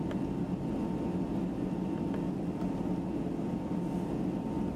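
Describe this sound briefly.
Steady engine and airflow noise heard inside the cabin of an Airbus A320neo with Pratt & Whitney PW1100G geared turbofans, a dense low rush with a faint steady whine above it. The level neither builds nor falls.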